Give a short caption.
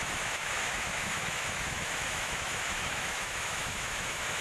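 Strong gusting wind with heavy, wind-driven rain: a steady rushing hiss, with gusts buffeting the microphone in an uneven low rumble.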